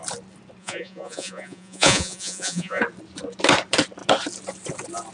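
A thick Playbook booklet trading card being handled and opened out, with two sharp snaps about one and a half and three and a half seconds in, under low murmured talk.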